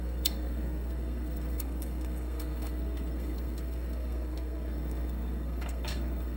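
Small plastic clicks and handling noise as a four-pin drive power connector and clip-on test leads are plugged in and moved about, with one sharper click about half a second in, over a steady low hum.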